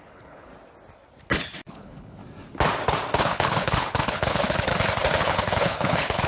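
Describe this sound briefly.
Small-arms fire.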